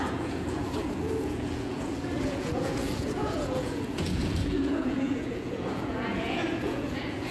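Indistinct voices of people nearby, with a single loud thump about four seconds in, a door banging shut.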